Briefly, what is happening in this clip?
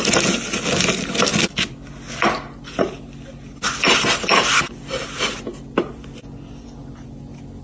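Candy being worked in a granite mortar and pestle.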